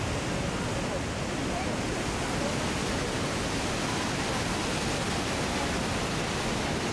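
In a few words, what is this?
waterfall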